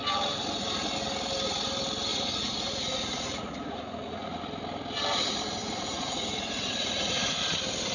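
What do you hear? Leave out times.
Engine-driven homemade portable sawmill running and cutting a log. The engine runs steadily throughout, while the high sawing hiss drops away for stretches and comes back as the blade goes in and out of the wood.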